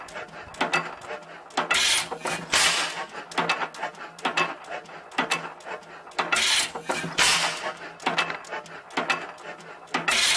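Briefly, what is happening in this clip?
1920 Economy E 9 HP single-cylinder hit-and-miss gas engine running.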